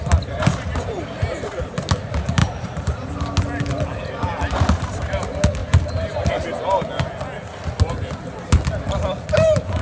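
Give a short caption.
Several basketballs bouncing on a hardwood court in a large arena, an irregular, overlapping run of thuds as players dribble and shoot. Voices chatter in the background.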